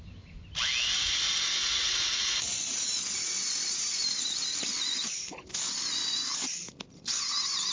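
Old corded Craftsman electric drill boring into the side of a log for a rocket stove's air channel. It starts about half a second in with a rising whine, then runs under load in several bursts with two brief stops.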